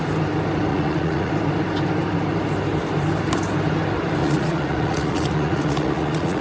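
A steady low mechanical hum, even throughout, with a few faint light clicks over it.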